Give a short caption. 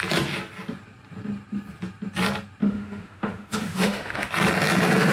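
Masking tape being peeled off a painted sidecar tub in several long, rough, tearing pulls.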